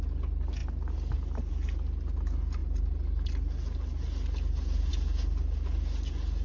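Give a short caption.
Car engine idling, a steady low rumble inside the cabin, with many small clicks and rustles from handling and eating food.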